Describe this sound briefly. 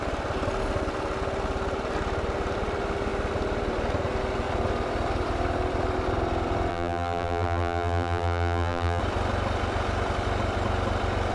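BMW R27 single-cylinder four-stroke engine running at low, steady revs while the motorcycle is ridden.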